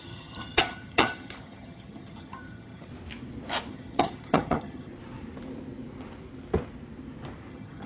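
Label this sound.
garden rake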